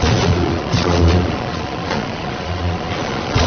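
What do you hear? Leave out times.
Today Machine vertical granule packing machine running as it forms, fills and seals bags.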